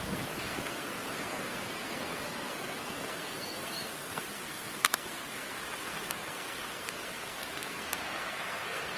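Steady, even rushing noise outdoors, with a couple of short sharp clicks about four and a half seconds in and one near the end.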